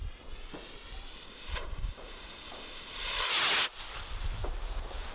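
A Nico 'Ghost' skyrocket's fuse burning, then the rocket lifting off with a loud rushing hiss about three seconds in that cuts off sharply about half a second later. Low rumbles of wind on the microphone come and go.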